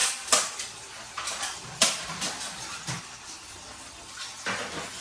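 Kitchen handling clatter: several sharp knocks and taps as vegetables and a cutting board are picked up and set down on the counter.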